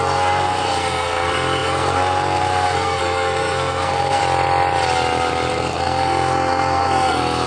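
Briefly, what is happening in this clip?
Backpack brush cutter's small petrol engine running at high speed while its circular blade cuts grass and saplings.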